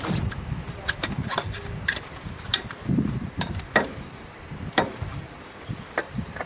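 Irregular sharp clicks and light knocks of hands and a tool working on parts in an engine bay, with a low rumble underneath.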